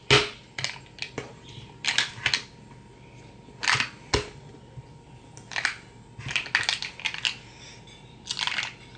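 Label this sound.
plastic container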